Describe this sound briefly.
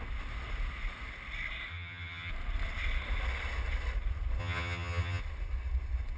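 Wind buffeting the microphone of a rider's camera, over the hiss of a snowboard sliding and scraping on packed snow.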